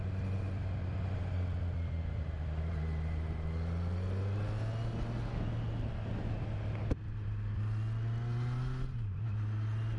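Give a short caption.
Kawasaki Z900 inline-four engine running at city speeds with its rear exhaust tip removed, leaving only the pre-muffler box open.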